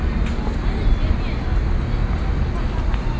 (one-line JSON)
{"title": "淡水區八勢里, New Taipei City - soundwalk", "date": "2014-04-05 18:56:00", "description": "Walking trail behind the MRT station, Footsteps, Traffic Sound\nPlease turn up the volume a little. Binaural recordings, Sony PCM D100+ Soundman OKM II", "latitude": "25.15", "longitude": "121.46", "altitude": "11", "timezone": "Asia/Taipei"}